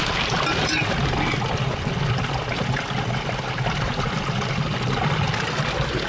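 Spring water trickling over pebbles and running into a stainless-steel water bottle held in the flow to fill it, a steady splashing wash with a few small knocks near the start.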